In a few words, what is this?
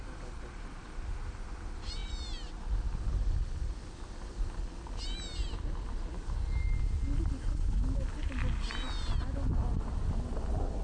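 bird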